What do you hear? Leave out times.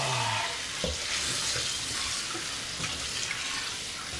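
Tap water running steadily and splashing onto a frying pan in a stainless steel sink as the pan is rinsed.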